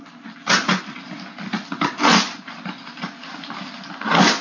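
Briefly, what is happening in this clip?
A shipping package being torn and ripped open by hand: a run of short, sharp tearing and rustling bursts.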